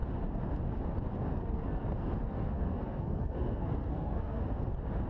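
Steady wind rush buffeting an action camera's microphone while riding a bicycle along an asphalt road.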